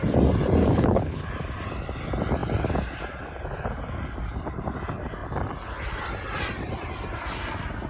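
Pirotti Rebel Classic radio-controlled model airplane's engine running in flight, with a louder surge about half a second in.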